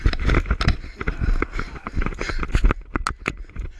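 Branches and undergrowth rustling, scraping and snapping against a body-worn camera as the wearer pushes through dense brush, with a run of sharp clicks and snaps in the second half.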